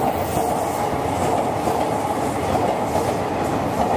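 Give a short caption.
Train Suite Shiki-shima (JR East E001 series) moving past on the track: a steady rumble of wheels on rail.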